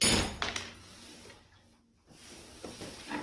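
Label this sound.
variator fin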